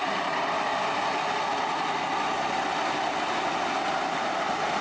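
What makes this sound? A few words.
truck engine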